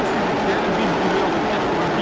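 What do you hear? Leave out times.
Bank of propane glass-forming burners, each rated 90 kW, running flat out.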